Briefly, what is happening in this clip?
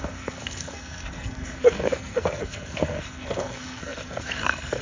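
Puppies making short, soft vocal sounds here and there as they play.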